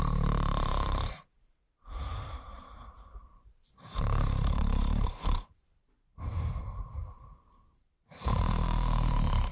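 A man snoring in a steady rhythm: three loud, rattling snores about four seconds apart, each followed by a quieter breath.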